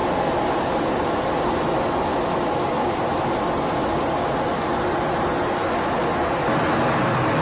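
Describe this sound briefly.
Steady rumble of a ship underway at sea, with a hum of several steady tones over a hiss of wind and water.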